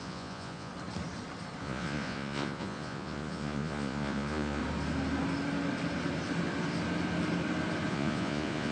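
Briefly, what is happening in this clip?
PAZ 32054 bus under way, heard from inside: engine and drivetrain drone over road noise.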